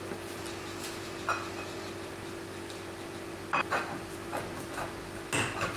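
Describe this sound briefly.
A handful of separate sharp clinks and knocks of a fork and a plate on a kitchen counter.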